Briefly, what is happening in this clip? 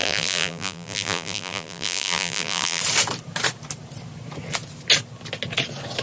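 Photocards being slid into clear plastic binder sleeve pockets: light ticks and soft rustling of card against plastic.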